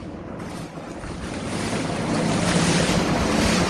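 Plastic wrapping rustling and crinkling as it is pulled off a new water heater. The rustling grows louder after about a second.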